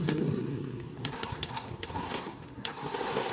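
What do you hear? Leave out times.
Electric domestic sewing machine running in stop-start bursts as it sews zigzag stitches into cloth.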